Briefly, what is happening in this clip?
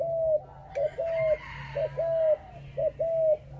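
Spotted dove cooing.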